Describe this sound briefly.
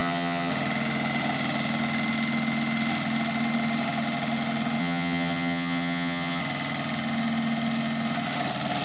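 Goldoni compact tractor engine running steadily while powering a flail mower through long rough grass.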